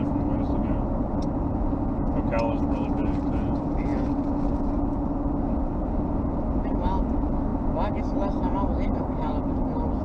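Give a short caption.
Steady road and engine noise inside a car cabin cruising at highway speed: a constant low drone with a steady hum running through it.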